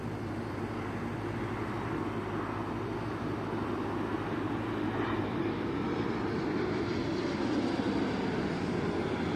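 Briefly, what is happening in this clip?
Boeing 787 jet airliner on final approach.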